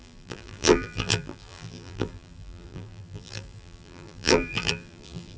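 Impact punch-down tool firing twice as it seats wires into the 110 punch-down block of a Cat6 inline junction box: each stroke is a sharp snap with a brief metallic ring, followed by a lighter click, the two strokes about three and a half seconds apart.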